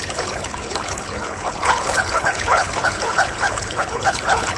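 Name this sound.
animal calls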